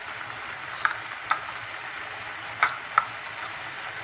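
Thick carrot halwa cooking down in an aluminium pressure-cooker pan, with a steady sizzle and bubbling. Four short, sharp clicks stand out, two about a second in and two near three seconds in.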